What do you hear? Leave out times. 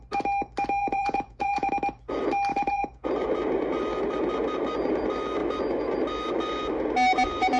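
Old Friend QRP CW transceiver's speaker giving band noise and faint incoming Morse code.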